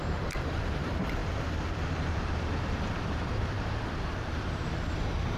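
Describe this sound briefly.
Steady low rumble of distant road traffic.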